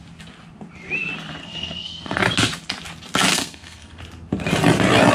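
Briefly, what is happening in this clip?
A knife cutting through packing tape along the seam of a cardboard box, with scraping and rustling of the cardboard: a few short rasps.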